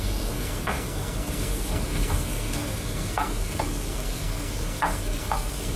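Pork liver sizzling steadily in a frying pan in the liquid it has released, stirred with a spatula that scrapes and taps against the pan a few times, the loudest strike about five seconds in.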